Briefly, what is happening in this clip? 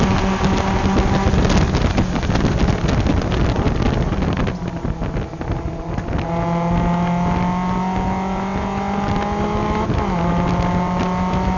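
Mazda MX-5 Cup race car's four-cylinder engine heard from inside the cockpit, running at high revs.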